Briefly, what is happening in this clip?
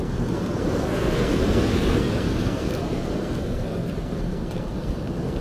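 Ocean surf breaking and washing up the beach, with wind buffeting the microphone.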